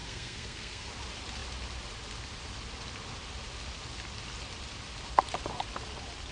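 Steady outdoor background hiss with a low rumble underneath. About five seconds in, a quick run of four sharp clicks, the first much the loudest.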